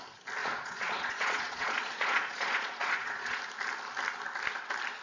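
Applause from members of a parliamentary chamber, marking the end of a speech; it thins out near the end.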